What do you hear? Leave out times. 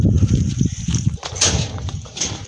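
Domestic cats meowing.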